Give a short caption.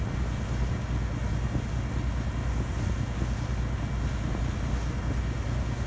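Ferry's diesel engine running steadily under way, a low drone with a few faint steady tones above it. Wind buffets the microphone and water washes past the hull.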